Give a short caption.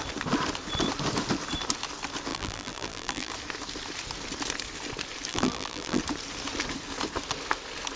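iScooter iX5 off-road electric scooter riding over a rough, leaf-strewn gravel trail: tyres crunching over stones, with the frame and handlebars rattling and knocking irregularly over bumps.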